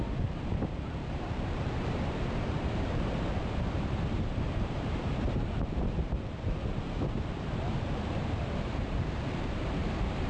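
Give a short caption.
Iguazu Falls: a steady, loud rush of a huge volume of water falling and crashing into the gorge below.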